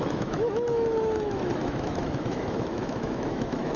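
Small open rail cart running along a narrow track: a steady rattling rumble of its wheels on the rails, with a brief high squeal that holds and sinks slightly from about half a second in, lasting about a second.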